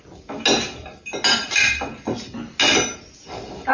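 Cutlery clinking and scraping against plates: a knife working meat off a skewer and forks on plates, a handful of separate clicks and scrapes with short quiet gaps between.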